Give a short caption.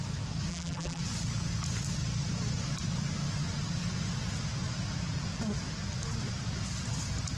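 Steady outdoor background noise: a low rumble with a thin, steady high-pitched hum over it and a few faint clicks.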